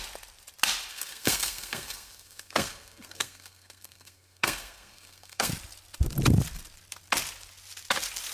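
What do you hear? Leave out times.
Firewood being broken up for a campfire.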